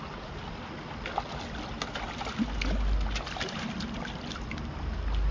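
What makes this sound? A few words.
fish splash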